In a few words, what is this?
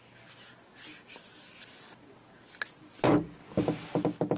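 packaging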